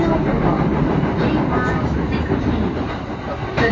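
Running noise inside a moving JR commuter train car: a steady low rumble with wheel-on-rail clatter.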